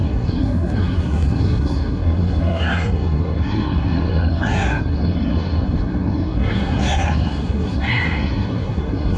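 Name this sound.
cat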